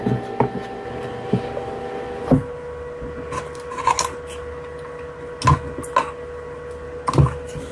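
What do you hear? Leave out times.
Wooden RC boat parts handled by hand.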